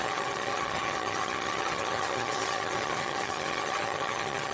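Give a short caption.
Charcoal briquette screw extruder running: a steady mechanical whine and rush from its electric motor and extrusion screw.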